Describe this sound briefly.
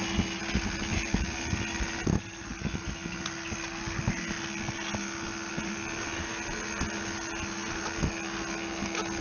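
Battery-powered Lego Duplo 10508 train locomotive running along plastic track: its small motor gives a steady hum while the wheels and couplings clatter and click over the track.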